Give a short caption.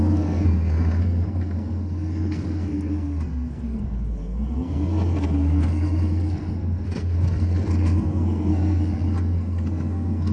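Skid steer's diesel engine working hard as it pushes a pile of mulch and dirt.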